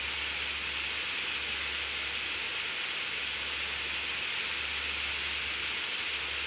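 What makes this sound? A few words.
room tone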